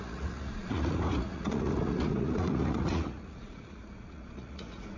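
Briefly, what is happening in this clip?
Rear-load garbage truck working at the curb: a wheeled trash cart knocking against the rear hopper as it is tipped and emptied, with trash clattering in over the running engine and hydraulics.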